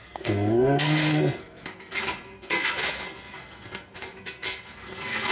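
A man's drawn-out, rising hum about half a second in, then a run of light metallic clicks and taps as the thin titanium plates of a Belmont TABI fire pit are handled and slotted together.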